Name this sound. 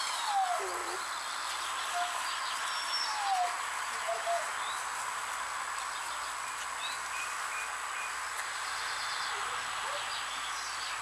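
outdoor ambience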